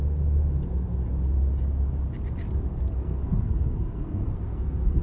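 Steady low rumble of road traffic, with a few light clicks about two seconds in.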